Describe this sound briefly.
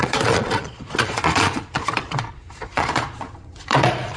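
Clear plastic inner cover of a red plastic screwdriver-bit case being handled and laid back in, with irregular plastic clicks and rattles.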